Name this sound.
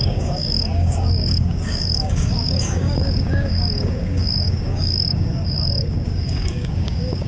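cricket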